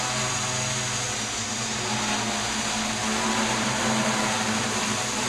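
Homebuilt quadcopter's electric motors and propellers running steadily as it hovers, a droning hum with its pitch wavering slightly.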